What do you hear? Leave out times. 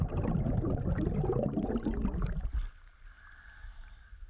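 A scuba diver's exhaled bubbles rush and gurgle past the head in five long bursts, with short quieter breaks between breaths.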